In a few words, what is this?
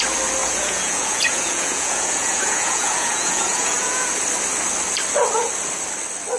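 cat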